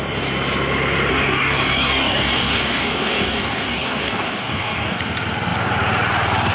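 Two motorbikes riding past one after the other, each engine swelling up and fading away; the first is loudest about two seconds in, the second about six and a half seconds in.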